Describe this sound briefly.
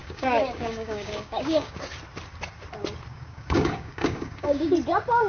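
A basketball bouncing on hard ground in single, irregularly spaced thuds, about a dozen in all, with children's voices in between.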